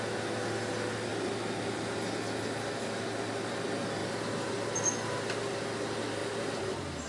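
Heavy diesel engine running steadily at constant speed, dropping to a lower speed about six and a half seconds in.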